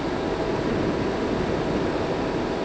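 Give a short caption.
Multiplex EasyStar RC plane's electric motor and pusher propeller running steadily in flight, heard from a camera on board the plane: a rush of airflow noise with a thin, steady motor whine over it.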